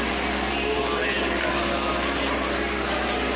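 Steady electrical hum and hiss of an old tape recording of a meeting hall, with faint, scattered voices from the congregation.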